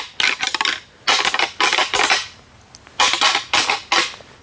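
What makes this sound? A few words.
clattering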